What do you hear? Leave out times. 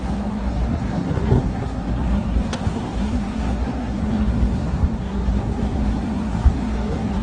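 A fishing boat's engine running steadily with a constant low hum.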